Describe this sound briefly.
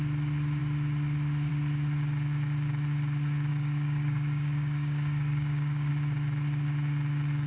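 Ultralight aircraft engine and propeller droning steadily in flight, heard from the open cockpit.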